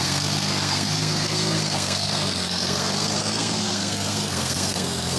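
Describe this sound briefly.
Off-road truck engine running at low, fairly steady revs: a low drone that rises and falls slightly in pitch, with a steady hiss above it.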